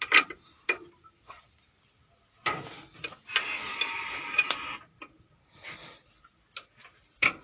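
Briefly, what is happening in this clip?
Hand work on a diesel engine's fuel injection pump: scattered metallic clicks and clinks of tools and fittings in short clusters.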